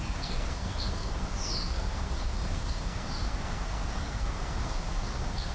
05:00 Berlin Buch, Lietzengraben - wetland ambience
Deutschland